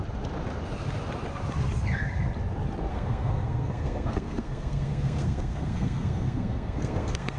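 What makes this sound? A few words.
go-kart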